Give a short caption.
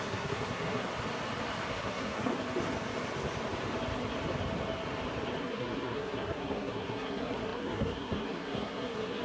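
Kuhn Knight Botec 4063 truck-mounted four-auger mixer and its Western Star truck running: a steady mechanical drone with faint steady hums.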